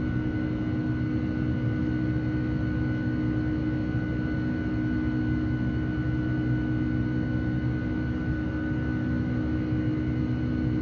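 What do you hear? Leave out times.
Cabin noise of a British Airways Boeing 747 climbing out after takeoff: the steady drone of its four Rolls-Royce RB211 turbofans at climb power and the rush of air past the fuselage, with several steady humming tones on top.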